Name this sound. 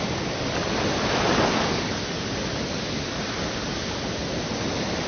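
ocean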